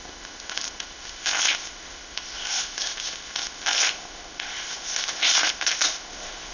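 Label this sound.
shrink-wrap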